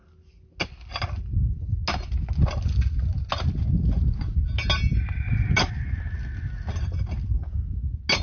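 A long-handled digging tool striking stony ground, about five sharp strikes a second or two apart, over a low rumble.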